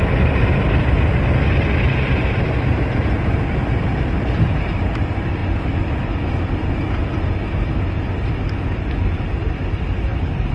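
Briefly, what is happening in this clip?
Alco diesel locomotive rolling slowly past, its engine rumbling low.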